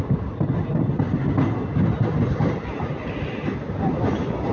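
Passenger train coaches running along the track with a steady rumble, the wheels knocking irregularly over rail joints and points.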